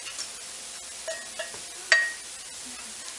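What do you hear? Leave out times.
Metal spoon clinking and scraping against a metal baking pan while spreading sauce over its bottom: about a dozen sharp clinks with a short ring.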